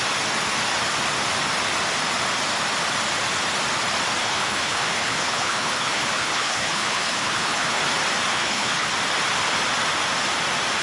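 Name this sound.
rain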